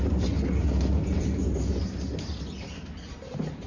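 Platform cart rolling on its casters across a concrete floor: a low rumble that fades away over the second half, with a few light clicks.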